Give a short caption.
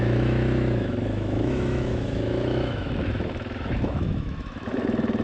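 2018 KTM 500 EXC-F's single-cylinder four-stroke engine running as the dirt bike pulls away and rides on. Its pitch rises and falls repeatedly with throttle and gear changes.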